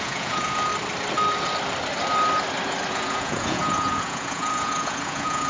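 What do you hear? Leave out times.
Case 580L backhoe's four-cylinder Case 4-390 diesel running, with its reverse alarm beeping.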